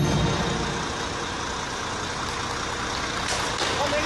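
A military band's last drum beat just after the start, ringing out, then the steady low rumble of city street traffic. Two sharp clicks come near the end.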